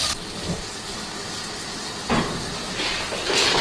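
Meatballs sizzling in oil in a frying pan, cut off abruptly a third of a second in. A quieter room follows, with a single knock about two seconds later and a clatter of plastic toys and a plastic bin being handled near the end.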